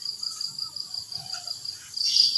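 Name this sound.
insects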